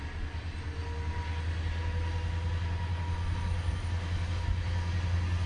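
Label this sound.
diesel locomotive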